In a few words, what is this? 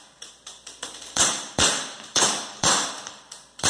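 airsoft pistol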